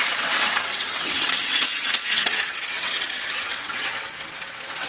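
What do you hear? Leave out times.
Battery-powered plastic toy train running on a plastic track: its small geared motor whirs and its wheels rattle and click steadily on the track pieces.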